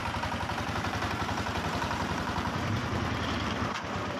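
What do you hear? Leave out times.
Power tiller's single-cylinder diesel engine chugging with a fast, hard exhaust beat as it hauls a loaded trailer of sacks up a slope.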